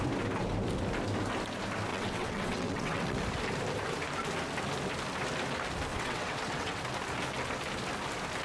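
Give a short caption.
Steady rain of a thunderstorm falling, with many sharp drops hitting nearby surfaces.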